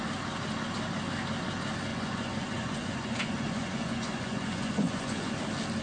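School bus engine idling, heard from inside the passenger cabin as a steady low hum. A short, sharp sound stands out a little over four and a half seconds in.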